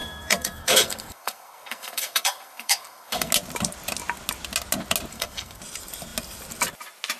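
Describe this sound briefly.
Irregular clicks, knocks and metallic clinks from a tent-Mark Designs Wood Stove Side View M being tended: its metal door worked and split firewood loaded in, with snaps from the burning wood.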